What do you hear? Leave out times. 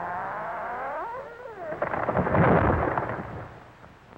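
Large felled conifer coming down.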